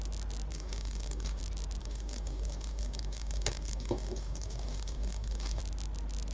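Steady low electrical hum with faint hiss, and two light clicks a little after three and a half seconds in as a hand moves chicken pieces in a glass bowl of curry.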